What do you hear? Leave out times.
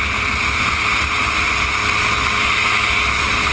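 A Dominator gyroplane's engine and pusher propeller running steadily at cruise power in flight, heard from an onboard camera.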